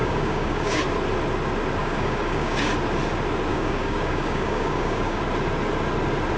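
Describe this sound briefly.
Steady cabin drone inside a 2002 MCI D4000 transit coach, its Detroit Diesel Series 60 engine running.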